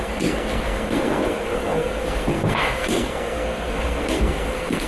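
Scattered light clicks and taps, about six in five seconds, from writing on a computer whiteboard, over a faint steady hum.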